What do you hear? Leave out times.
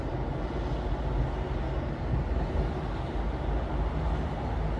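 Steady low rumbling background noise with no distinct events, used as a focus noise bed.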